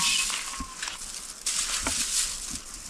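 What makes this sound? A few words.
plastic bag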